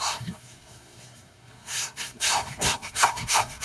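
Cotton-gloved fingers rubbing and brushing over the earcup of an Onikuma K20 gaming headset: faint, with a quick series of soft rubbing strokes, about three or four a second, starting about halfway in.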